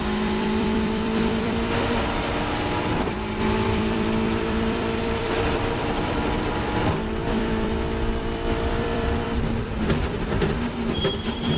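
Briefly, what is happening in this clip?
Caterham 420R's Ford Duratec four-cylinder racing engine heard from on board over wind and road noise, running at high revs.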